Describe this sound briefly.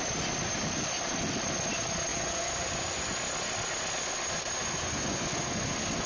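Caterpillar D7 crawler bulldozer's diesel engine running under load as it pushes dirt, with a steady high squeal that wavers slightly in pitch throughout.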